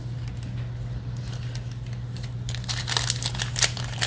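Crinkling of a foil trading-card pack wrapper (2020 Panini Select baseball) being handled and opened. The crackling starts about two-thirds of the way in and comes in quick irregular bursts, with a sharp loud crackle near the end, over a steady low hum.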